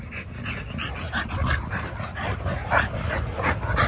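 American Bully dog panting close by, a quick run of short breaths about four a second.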